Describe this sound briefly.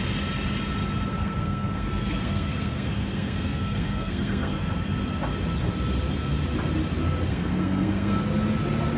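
Double-deck electric intercity trains running past.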